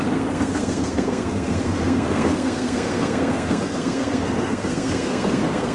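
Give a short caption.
Double-stack intermodal container train passing close by: steel wheels rolling on the rails with a steady rumble and repeated clickety-clack as the well cars' trucks go over the track.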